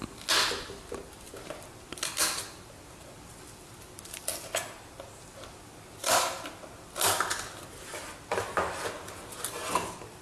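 Die-cut card pieces of a 3D puzzle being pushed out of their sheet with a small plastic punch tool: irregular sharp snaps and crackles every second or so, the loudest a little past halfway.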